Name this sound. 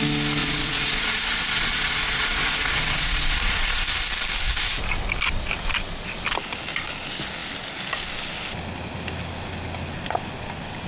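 frying food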